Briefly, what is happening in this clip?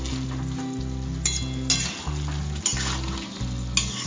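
A metal spatula stirring a thick vegetable-and-prawn curry in an aluminium kadai, the food frying in the pan.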